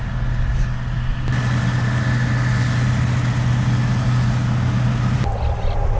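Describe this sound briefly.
Combine harvester and tractor engines running steadily in the field, a constant low hum.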